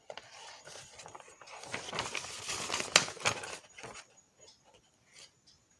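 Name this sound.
scissors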